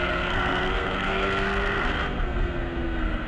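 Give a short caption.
Race truck's engine at racing speed heard from inside the cockpit.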